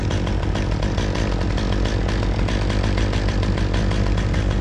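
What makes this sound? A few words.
chainsaw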